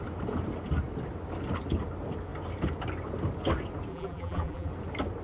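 Small waves lapping against a small moored fishing boat, with wind on the microphone giving a steady low rumble and about half a dozen light, irregular knocks.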